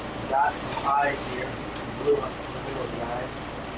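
Steady hiss of a Carlisle CC glassworking torch burning, with three light clinks from glass rods being handled about a second in, over quiet, indistinct voices.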